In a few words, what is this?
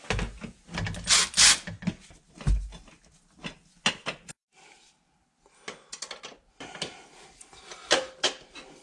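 cordless drill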